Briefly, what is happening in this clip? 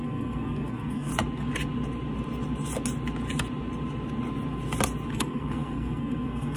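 A deck of tarot cards being shuffled by hand.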